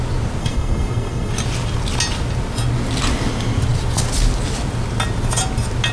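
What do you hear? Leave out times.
Small metal clicks, taps and clinks, irregular and scattered, as a steel axle rod and wheels are worked onto a Wyandotte pressed-steel toy truck cab, with a few sharper knocks, over a steady low hum.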